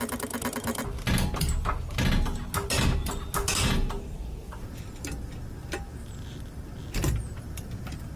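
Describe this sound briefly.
A MyLift wheel-lift stand being jacked higher under a car.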